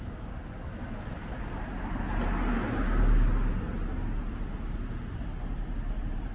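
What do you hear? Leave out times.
A car passing by.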